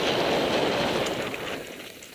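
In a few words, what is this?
mountain bike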